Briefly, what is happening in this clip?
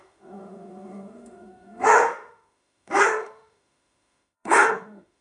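A large Doberman pinscher barking and growling.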